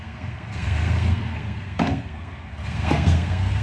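Tractor engine running with a steady low rumble while the tipping trailer stands raised after unloading wet sand. A couple of sharp knocks come about two and three seconds in.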